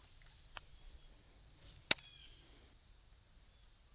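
One sharp click about two seconds in, with a few fainter ticks around it, from fishing tackle being handled. Under it runs a steady high drone of insects.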